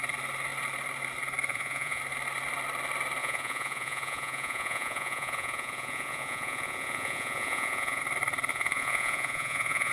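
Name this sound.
helicopter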